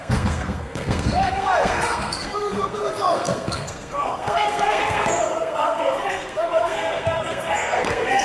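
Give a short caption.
Futsal ball being kicked and bouncing on a sports-hall floor, with players' shouts and calls echoing through the hall.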